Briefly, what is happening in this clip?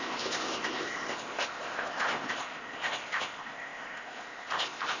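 Wheels of passing meter-gauge passenger coaches clacking over rail joints, with a steady rolling rumble.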